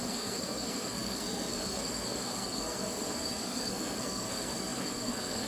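Handheld gas torch burning with a steady hiss, its flame held on the metal to preheat it for soldering. A thin, steady high whine runs along with it.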